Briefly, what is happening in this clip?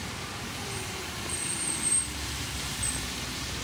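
Road traffic on a wet road in steady rain: cars, motorbikes and a small truck pass one after another, their tyres hissing on the wet asphalt over their running engines, under a constant rain hiss.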